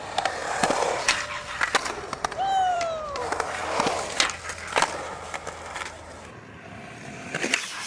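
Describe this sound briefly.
Skateboard wheels rolling on concrete, with many sharp clacks of the board popping, landing and striking ledges and coping.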